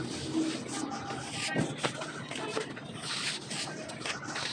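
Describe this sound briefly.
A straight-edge rule scraped along fresh cement plaster on a wall, giving a faint rasping scrape in irregular strokes with small knocks of the bar against the render.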